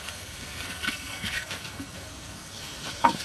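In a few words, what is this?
hand work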